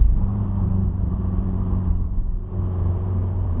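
Subaru BRZ's flat-four engine running at low, steady revs, heard from inside the cabin as a low drone, with a short dip in level a little past halfway.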